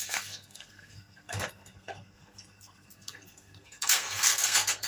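Kitchen utensil handling: a couple of light knocks, then about a second of coarse scraping near the end.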